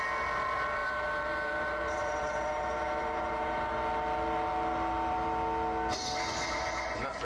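A loud chord from a studio sampler played over the monitors, several tones held steady for about six and a half seconds before cutting off, followed by a short burst of hiss near the end.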